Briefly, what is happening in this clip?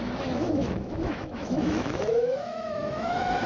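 The brushless motors of a 5-inch FPV racing quadcopter (Lumineer 2206 2350 kv on HQ 5x4.5x3 tri-blade props) whine as heard from the onboard camera.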